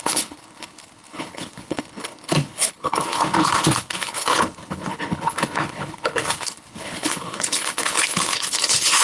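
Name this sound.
foil wrapper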